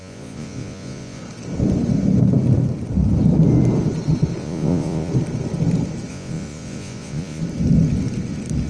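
Rolling thunder: a low rumble swells up about one and a half seconds in, surges several times, and dies away toward the end.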